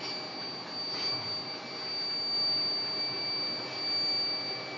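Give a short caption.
125 kW induction melting furnace running: a steady high-pitched whine over a constant machine hum.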